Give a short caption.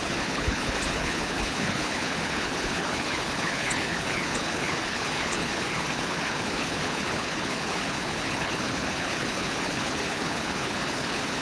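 Brooks Falls waterfall: river water pouring over the falls in a steady, unbroken rush.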